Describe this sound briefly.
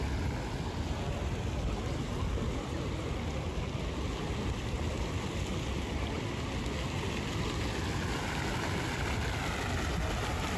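Outdoor plaza ambience: fountain jets splashing into a shallow pool, over a steady low rumble of wind on the microphone.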